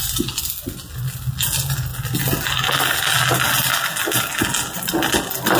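Batter rounds sizzling and crackling on a hot flat tawa over a gas flame, a busy patter of small crackles as the batter cooks and bubbles. A sharper clatter sounds about five and a half seconds in.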